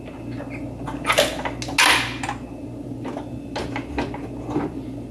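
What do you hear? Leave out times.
Clinks and knocks of tools and parts being handled during an alternator and belt job.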